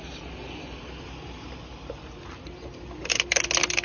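Thin plastic water bottle crackling in a quick run of sharp clicks near the end as it is squeezed and handled, over a steady low rumble.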